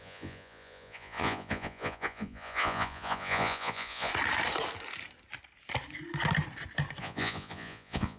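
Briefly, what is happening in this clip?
Hands opening a small cardboard box and handling the plastic pouch inside.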